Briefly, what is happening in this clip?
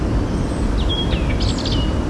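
Songbirds chirping over a steady low outdoor rumble.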